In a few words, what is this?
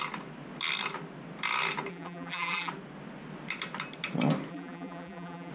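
ratchet wrench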